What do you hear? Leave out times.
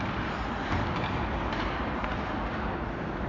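Ice hockey game ambience in an arena.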